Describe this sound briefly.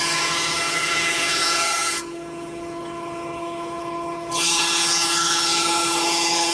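Minimax FS41 Elite S combination jointer/planer running as a thickness planer, with a steady motor and cutterhead hum.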